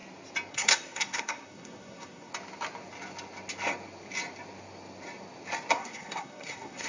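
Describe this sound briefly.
Scattered clicks and light metal clinks of screws and a stainless-steel sheet-metal tray being handled as a bottle infeed tray is fitted to a conveyor.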